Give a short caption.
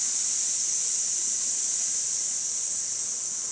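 A loud, steady high-pitched hiss.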